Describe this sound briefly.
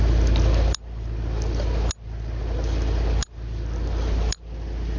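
Electric cockpit winch hauling in the reef lines as the mainsail comes down, running with a steady mechanical hum.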